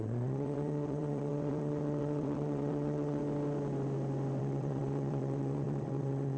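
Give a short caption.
Radio-controlled airplane's motor and propeller running, recorded from onboard.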